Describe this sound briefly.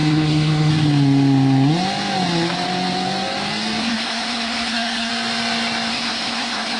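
Sportbike engine held at high revs in a standing burnout, the rear tyre spinning on the tarmac.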